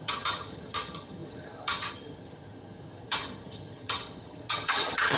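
Fencing sabre blades striking and clinking against each other in a fast exchange: about ten sharp metallic clicks with short ringing tails, coming irregularly and several in quick pairs.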